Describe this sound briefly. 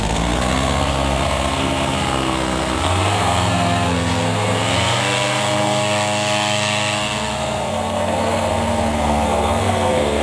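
Paramotor engine running.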